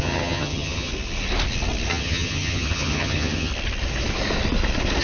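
Propain Spindrift enduro mountain bike rolling down a muddy, slippery dirt trail: tyre noise over a low rumble, with scattered clicks and rattles from the bike's chain and frame over bumps.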